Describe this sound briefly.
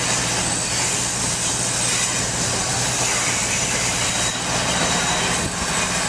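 Excursion passenger train in motion, heard from aboard: a steady rumble and rattle of the car running on the rails, with a low steady drone underneath.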